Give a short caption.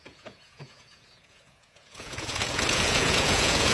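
A few faint clicks.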